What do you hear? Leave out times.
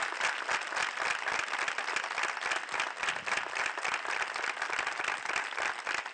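Crowd applauding.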